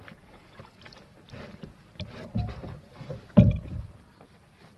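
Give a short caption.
Paddling a Wenonah canoe: paddle strokes splashing and gurgling in the water, with scattered knocks of the paddle against the hull.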